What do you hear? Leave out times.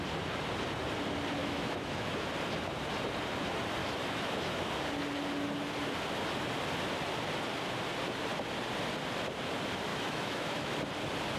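Steady rushing noise heard from a moving narrow-gauge train coach over a river: the whitewater rapids below mixed with the train's rolling and wind on the microphone, with a few brief low tones now and then.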